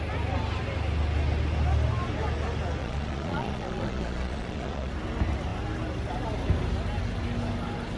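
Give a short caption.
Busy city street ambience.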